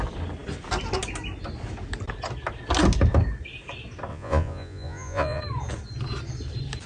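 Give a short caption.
A painted wooden door being unlatched and pushed open.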